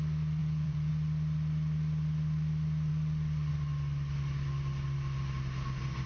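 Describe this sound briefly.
Weight-shift trike microlight's engine and pusher propeller in flight, a loud, steady drone.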